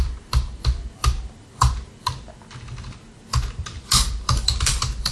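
Computer keyboard being typed on: a few spaced keystrokes in the first half, then a quicker, louder run of typing from about three seconds in.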